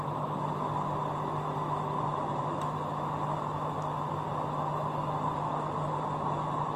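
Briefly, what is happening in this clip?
Aquarium pump running: a steady low hum under an even hiss.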